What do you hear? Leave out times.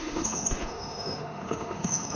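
PM-200 milling machine drilling a hole in steel plate: the spindle runs with a steady hum, and three bursts of high-pitched metal-on-metal screeching come as the drill cuts and chips are scraped at the bit.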